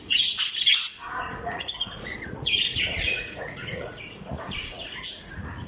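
Parrots calling with a series of short, harsh squawks and chirps.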